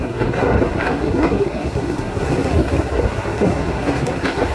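Freight train wagons rolling past, steel wheels rumbling steadily on the rails with scattered sharp clicks.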